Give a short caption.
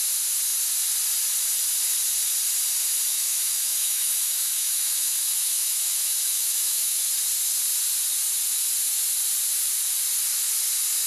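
Fiber laser cutting machine cutting 10 mm copper plate: a loud, steady high hiss of the assist-gas jet blasting from the cutting nozzle through the kerf.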